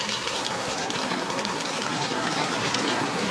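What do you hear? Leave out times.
Fountain water splashing steadily.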